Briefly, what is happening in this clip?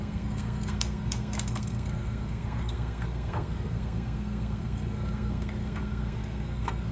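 Scattered light clicks and taps of the plastic parts of a toy radio-controlled tank being handled during disassembly, over a steady low background hum.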